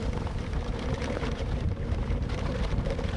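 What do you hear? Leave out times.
Wheeled dog-racing cart rolling fast over a dirt trail behind a running sled dog team: a steady rumble and rattle of the wheels with wind on the microphone.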